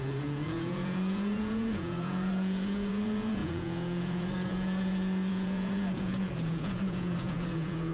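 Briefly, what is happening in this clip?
Skoda Fabia Rally2's turbocharged 1.6-litre four-cylinder engine heard from inside the cockpit at full stage pace. It revs up hard through the gears.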